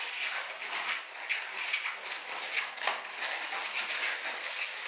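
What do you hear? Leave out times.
Turquoise latex twisting balloon squeaking and rubbing constantly as it is handled and twisted, with many short sharp squeaks.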